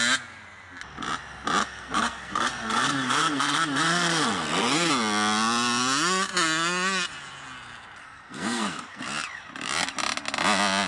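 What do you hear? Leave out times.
1994 Yamaha YZ80's single-cylinder 80cc two-stroke engine revving hard and dropping back over and over as the dirt bike is ridden around a loop, its pitch climbing and falling with the throttle and cutting off sharply between bursts.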